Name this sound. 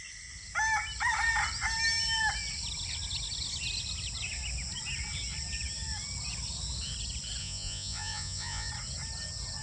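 rooster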